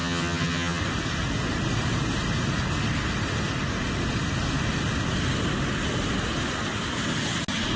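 Jet engines of an F/A-18-family fighter running at high power on an aircraft carrier's catapult before launch: a loud, steady jet roar with deep rumble. It breaks off for an instant near the end, then goes on.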